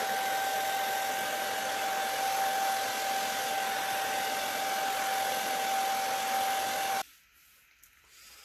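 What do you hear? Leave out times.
Handheld hair dryer running steadily, a rush of air with a steady whine through it.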